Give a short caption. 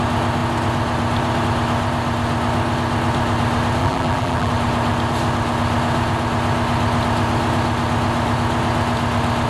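Heavy diesel engine idling steadily.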